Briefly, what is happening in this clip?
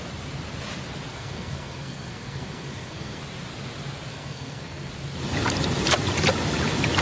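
A steady rushing hiss with some low rumble underneath, like an outdoor soundscape recording.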